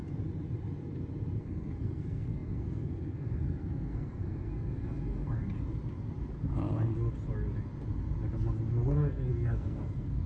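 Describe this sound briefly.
Inside a moving car on an unpaved gravel road: the steady low rumble of the engine and tyres fills the cabin.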